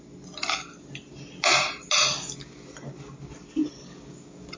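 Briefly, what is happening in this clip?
A person eating fish by hand.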